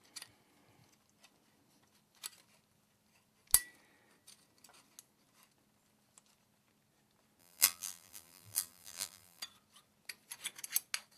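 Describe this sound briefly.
Light metallic clicks and clinks of piston ring compressor clamp bands being loosened and slipped off the pistons beneath the cylinder barrels.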